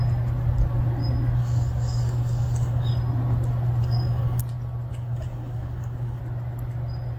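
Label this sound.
chirps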